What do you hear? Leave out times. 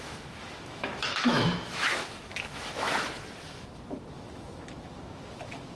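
Hand-tool and handling noises at the front differential's fill plug: scattered sharp clicks and knocks.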